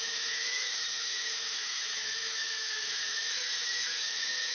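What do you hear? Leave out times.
Eachine E011 micro quadcopter's brushed motors and small propellers whining steadily in flight, the pitch wavering a little with the throttle.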